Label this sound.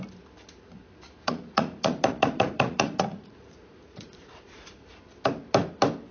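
mallet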